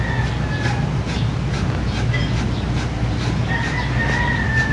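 A rooster crowing twice. One long crow fades out about half a second in, and another starts a little before three and a half seconds in and runs to the end.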